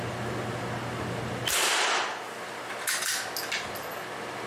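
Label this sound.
rifle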